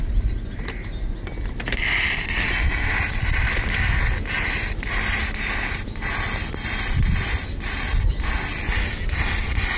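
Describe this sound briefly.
Electric arc welding on a steel rail: a steady crackling hiss from the welding arc as weld metal is laid to build up a damaged rail edge.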